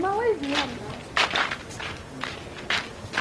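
Footsteps on bare dirt ground at a walking pace, about two steps a second, with a short vocal sound just after the start.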